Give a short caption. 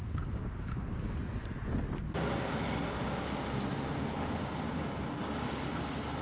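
Riding a bicycle along a gravel track: wind buffeting the microphone over the tyres' crunch and small rattles.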